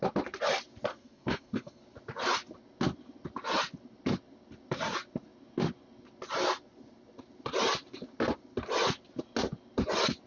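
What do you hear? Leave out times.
Sealed trading-card hobby boxes being handled by gloved hands.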